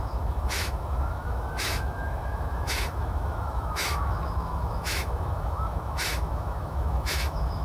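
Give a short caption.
Kapalbhati breathing.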